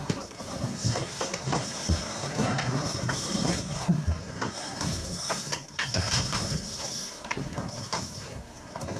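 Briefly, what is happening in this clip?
Wind buffeting the microphone on an open boat at sea, with a steady high-pitched hiss and irregular knocks and clicks throughout.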